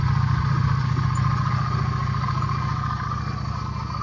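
Motorcycle engine running with a steady low pulsing note and a fainter higher hum, growing gradually quieter over the few seconds.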